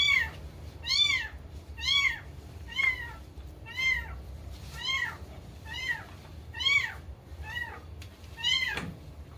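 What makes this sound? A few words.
cat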